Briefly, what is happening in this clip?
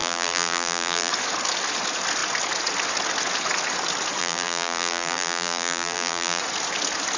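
Fast river current rushing and churning through a narrow rock channel, a steady even rush of water.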